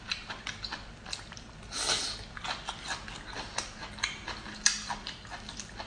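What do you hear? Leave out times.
Close-miked chewing and biting of boiled bamboo shoot: irregular short clicks and crunching from the mouth.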